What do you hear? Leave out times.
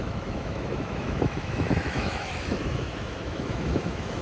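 Wind buffeting the microphone over a steady low rumble of vehicle and road noise while travelling along a street.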